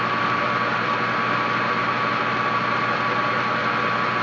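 Small Chinese metal lathe running under power, its spindle turning a tap while the half nuts are closed on the lead screw and the carriage feeds along: a steady mechanical whir with a constant high whine.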